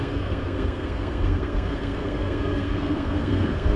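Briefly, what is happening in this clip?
Wind rumble on the action-camera microphone while riding a folding bicycle.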